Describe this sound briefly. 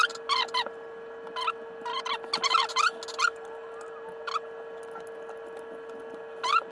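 Hot glue gun squeaking in irregular bursts of short squeaks as the trigger is squeezed and the glue stick is pushed through, over a steady background hum.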